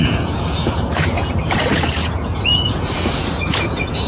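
Rowing a small rowboat: oars knocking in the oarlocks and working the water, with irregular knocks about once a second. The loudest is a low thud just after the start. A few short bird chirps sound faintly in the background.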